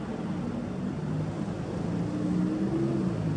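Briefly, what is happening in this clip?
Honda Civic Type R EK9's 1.6-litre B16B VTEC inline-four idling through an aftermarket Fujitsubo exhaust manifold and muffler.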